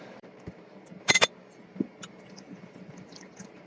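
A few light clicks of laboratory glassware being handled at a separatory funnel, the loudest a short cluster about one and a half seconds in and a smaller one about two seconds in, against a quiet room.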